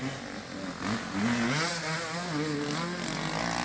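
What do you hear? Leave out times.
Several enduro dirt bike engines revving up and down as the bikes ride past one after another, the throttle opening and easing off through the mud.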